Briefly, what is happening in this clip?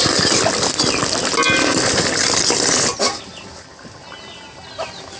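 Metal cooking utensils stirring and clinking in a metal curry pot, with chickens clucking nearby. There are quieter stretches between bouts of clatter.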